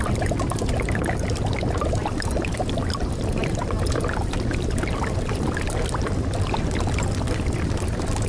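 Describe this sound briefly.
Steady running-water sound with a fine crackle through it, used as the masking track of a subliminal, over which the positive affirmations are meant to be hidden.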